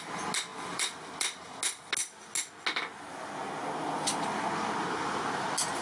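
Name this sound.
hammer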